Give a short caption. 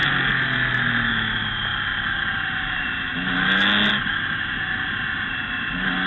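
Sport motorcycle engine being ridden hard around a track.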